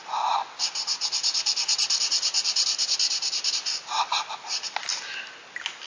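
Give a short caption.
Felt-tip marker colouring in a square on paper. A few short strokes come first.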